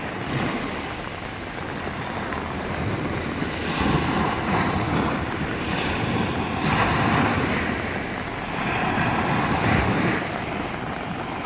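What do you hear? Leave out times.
Small waves breaking and washing up a sandy beach.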